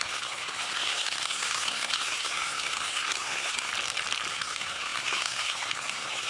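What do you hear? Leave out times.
Pork and vegetables frying on a hot griddle, a steady sizzling hiss.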